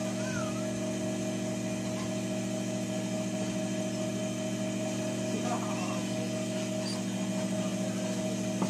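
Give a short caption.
Steady mains hum of an industrial overlock sewing machine's electric motor running idle while the machine is not stitching.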